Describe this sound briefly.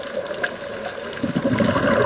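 Scuba diver breathing through a regulator, heard underwater.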